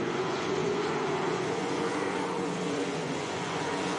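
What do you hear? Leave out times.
A pack of 305 sprint cars racing, their V8 engines running hard together. Several engine pitches overlap and keep rising and falling.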